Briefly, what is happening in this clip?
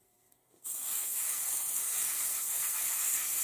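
Airbrush spraying unthinned acrylic paint.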